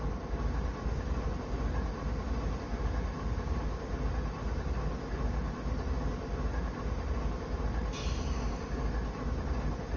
Freight Engine, Memorial Park, Houston, TX - Freight Engine
Idling iron beast, doing what it does.
CA14 omnis (spaced)> Sony PCM D50
Harris County, Texas, United States of America